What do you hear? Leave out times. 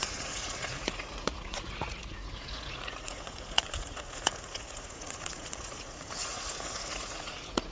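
Tomato and onion masala sizzling steadily in a kadai over a wood fire, with scattered sharp clicks.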